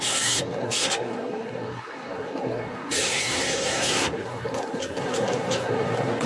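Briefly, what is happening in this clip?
Cordless drill driving self-drilling Spax screws into a pine brace: a series of short whirring bursts.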